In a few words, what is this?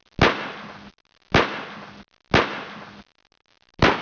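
gunshot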